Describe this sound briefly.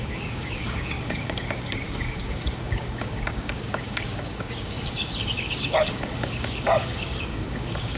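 Small birds twittering in rapid high chirps and trills.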